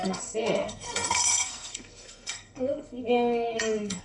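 A spoon clinking and scraping against a dish while eating, with short sharp clinks scattered through. Two short hummed voice sounds come in between, one at the start and one about three seconds in.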